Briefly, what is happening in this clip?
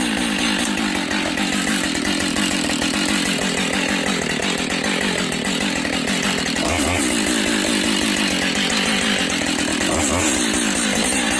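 Husqvarna 572XP two-stroke chainsaw with AutoTune, set on choke after sitting all winter.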